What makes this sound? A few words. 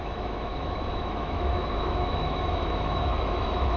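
drone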